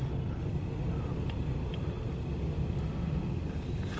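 CSX intermodal freight train's double-stack well cars rolling past, a steady low rumble of wheels on rail with a few faint ticks, muffled through the car's windshield.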